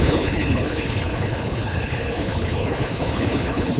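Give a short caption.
Intermodal freight train's double-stack container cars and trailer flatcars rolling past: a steady rumble and clatter of steel wheels on the rails.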